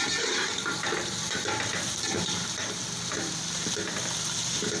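Shredded cabbage and scrambled egg sizzling in oil in an aluminium pot, stirred with a slotted metal spoon that scrapes and knocks against the pot several times.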